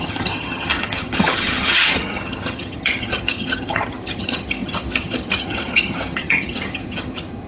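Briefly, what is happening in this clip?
Biting and chewing of corn on the cob coated in butter sauce: wet mouth sounds and crunchy bites.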